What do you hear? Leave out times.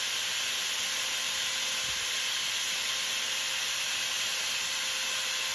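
Sandpaper rubbing on a metal workpiece spinning in a small lathe's collet chuck: a steady hiss over the machine's constant motor whine.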